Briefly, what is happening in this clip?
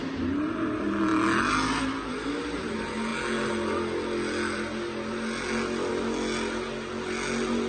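Monster truck engine revving.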